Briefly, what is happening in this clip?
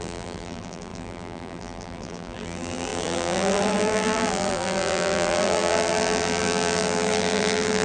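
DJI Phantom 2 quadcopter's propellers buzzing in flight.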